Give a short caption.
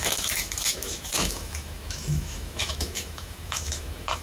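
Clear slime squeezed out of a plastic piping bag: the bag crinkles while the slime gives sticky crackles and small clicking pops.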